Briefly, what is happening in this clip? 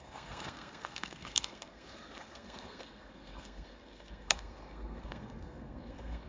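Footsteps through dry grass, moss and twigs on a forest floor, rustling, with a few sharp twig snaps.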